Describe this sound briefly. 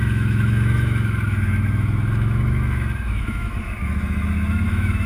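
ATV engine running at a steady low speed while the quad is ridden over a rough dirt trail.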